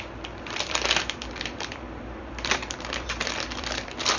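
Blind-bag toy packet crinkling in irregular crackles as hands pull and twist at it, trying to tear it open. It goes quieter for a moment midway.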